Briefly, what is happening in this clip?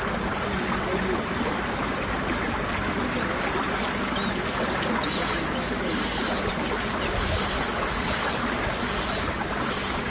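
Steady outdoor rushing noise of water.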